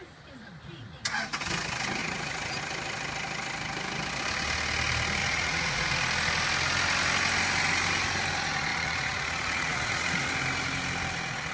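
Diesel engine of a Hyster H80FT forklift starting: a short crank, then it catches about a second in and runs steadily. It grows louder for a few seconds mid-way as the forklift drives off.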